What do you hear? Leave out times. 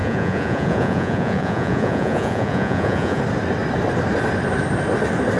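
Empty ore train's wagons rolling past on the rails: a steady clatter and rumble of wheels on track, with a faint thin squeal above it.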